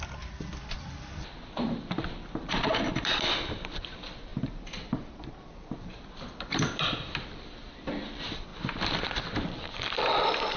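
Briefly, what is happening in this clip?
Handling noise from loading a PCP air rifle with a fishing arrow and fitting its line reel under the barrel: scattered knocks and clicks of plastic and metal.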